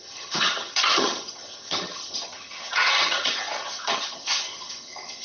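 PowerBlock adjustable dumbbells and a weight bench being handled as a lifter lies back with the weights to start a set of presses: a series of short knocks and rustles, the loudest about two and a half seconds in.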